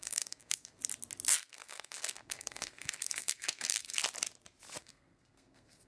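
Foil wrapper of a Magic: The Gathering booster pack being torn open and crinkled in the hands: a quick run of crackles and rips that stops about four and a half seconds in.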